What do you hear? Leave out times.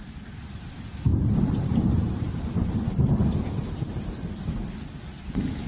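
Thunder rolling over steady rain.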